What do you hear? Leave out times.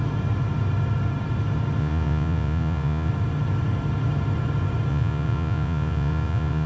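John Deere S680 combine running steadily: a constant low drone with a steady high whine over it.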